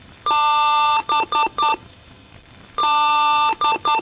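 Desktop PC's BIOS beep code at power-on: one long beep followed by three short beeps, the pattern starting again near the end, over a steady background hum. A repeating long-and-short beep pattern during the power-on self-test is the BIOS signalling a hardware error.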